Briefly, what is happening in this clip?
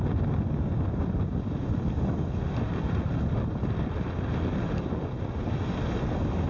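Wind buffeting the microphone on a moving ship's open deck, a dense low rumbling rush, with the wash of the ship's wake beneath it.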